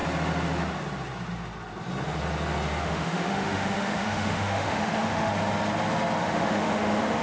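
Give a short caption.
UAZ-469 off-roader's engine running under load as it drives through deep muddy ruts.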